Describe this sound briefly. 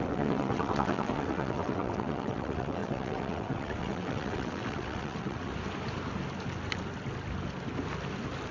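Low steady drone of a passing pusher tug's diesel engine under wind rushing on the microphone, with the sea's wash.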